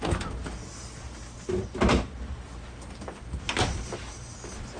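A few knocks and bumps of things being handled, the loudest a sharp thump about two seconds in.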